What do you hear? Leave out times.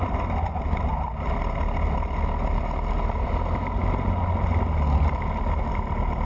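Racing kart engine running steadily at speed, recorded from an onboard camera.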